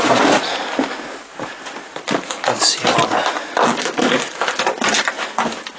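Irregular crunching and scraping of footsteps on the loose rock rubble of a lava tube floor, busiest in the second half, after a short rushing noise at the start.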